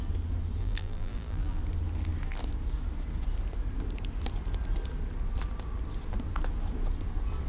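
Plastic shrink-wrap on a card deck being cut with scissors and peeled off by hand, crinkling and tearing in scattered, irregular crackles, over a steady low hum.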